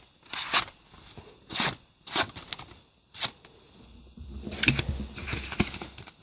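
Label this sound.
knife cutting paper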